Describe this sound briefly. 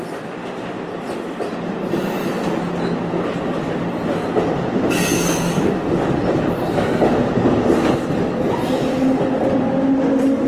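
NJ Transit Multilevel double-deck coaches rolling past close by, wheels clattering over rail joints with brief high-pitched wheel squeals, the noise building.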